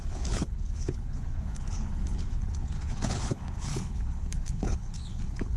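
A pocket knife slitting the packing tape on a small cardboard box and the flaps being worked open: scattered scrapes and clicks with a few short tearing sounds, over a steady low rumble.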